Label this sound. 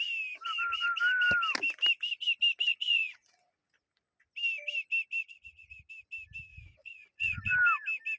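bird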